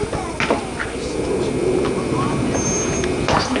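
A rubber ball bouncing on a concrete sidewalk: a couple of short thumps over a low outdoor background with faint distant voices.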